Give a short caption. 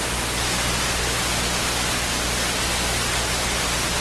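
Steady, loud hiss like radio static, even across the whole range.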